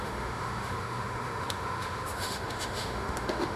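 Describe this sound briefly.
Light clicks and scratches of a plastic model coach chassis being handled and turned in the fingers.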